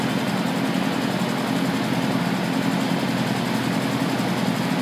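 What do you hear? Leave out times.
Leaf blower's small gasoline engine idling steadily, an even low drone with no revving.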